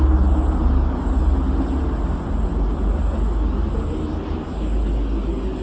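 A steady, low engine-like rumble with a hiss over it, starting abruptly, with a faint high whine running above it.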